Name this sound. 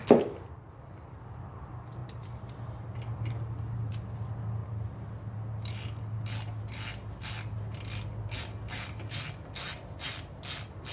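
ratchet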